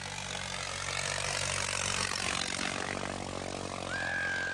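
Tractor diesel engine running steadily under load, with a brief high-pitched tone sounding near the end.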